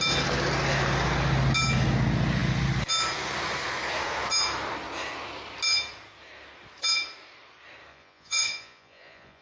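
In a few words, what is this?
crossing bell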